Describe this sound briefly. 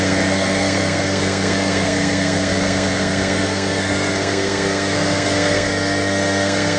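Arctic Cat side-by-side UTV engine running steadily at cruising speed.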